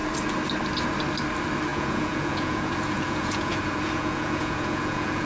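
Kitchen knife slicing cooked char siu pork on a plastic cutting board: a few faint ticks and soft cuts over a steady background hum.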